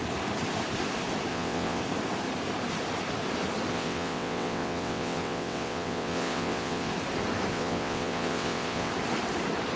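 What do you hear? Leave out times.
Hot-spring geyser boiling and spouting: a steady rushing hiss of water and steam.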